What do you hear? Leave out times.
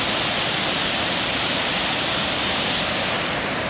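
Waterfall rushing steadily, falling white water over rock.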